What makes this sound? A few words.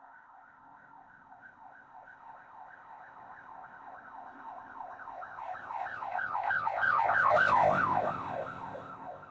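siren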